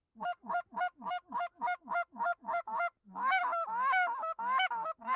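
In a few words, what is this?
goose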